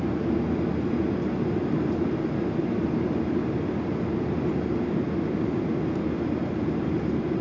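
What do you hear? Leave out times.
Steady engine and airflow noise inside the cabin of a Boeing 737-800 climbing after takeoff, its CFM56-7B turbofans running with a strong low hum.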